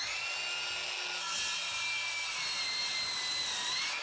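Ryobi P508 18V brushless 7-1/4 in. circular saw with its stock 24-tooth blade cutting through a framing 2x4. The motor whines up to speed and the sawing noise grows louder about one and a half seconds in as the blade works through the wood. Near the end the pitch rises briefly, then the whine falls away as the blade spins down.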